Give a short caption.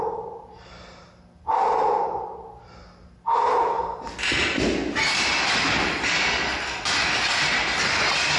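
A weightlifter's heavy, forceful breathing while bracing under a loaded barbell and squatting it.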